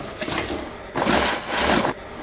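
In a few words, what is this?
cardboard box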